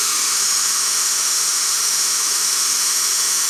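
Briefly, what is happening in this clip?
Steady, high-pitched hiss of an Er,Cr:YSGG Waterlase dental laser working with its air-water spray during gum surgery.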